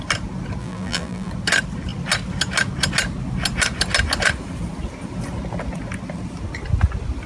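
Sharp clicks and taps from the hand-worked lifting arms and tipping container of a diecast front-loader garbage truck model: about a dozen in quick succession in the first half, then a few more near the end.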